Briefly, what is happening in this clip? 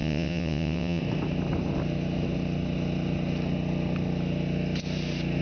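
Pressure washer engine running steadily while the wand sprays cleaner onto a truck wheel.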